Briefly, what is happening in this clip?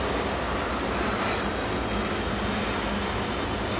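Diesel-hauled coal train: the steady drone of locomotive engines over the noise of the train on the line.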